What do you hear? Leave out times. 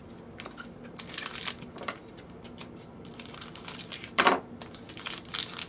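Foil trading-card pack wrappers crinkling and rustling in irregular bursts as they are cut open with scissors and the cards pulled out and handled.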